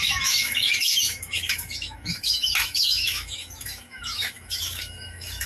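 Small birds chirping in quick, repeated bursts, with one sharp click about three seconds in.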